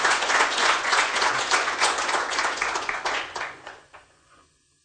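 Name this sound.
applause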